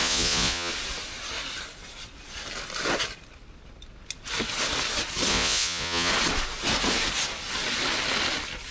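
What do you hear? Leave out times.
Nylon sleeping bag, quilt and inflatable sleeping pad rustling and crinkling as they are handled and spread out inside a tent, in irregular bursts with a few quieter pauses.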